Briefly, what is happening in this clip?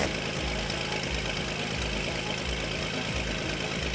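Turbocharged Cirrus single-engine plane's piston engine idling on the ground, propeller turning.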